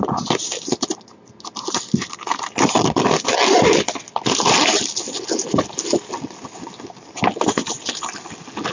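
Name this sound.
shrink wrap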